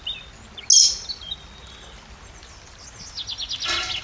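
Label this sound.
pouring water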